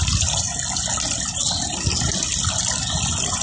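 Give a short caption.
Small rock waterfall splashing steadily into a garden koi pond.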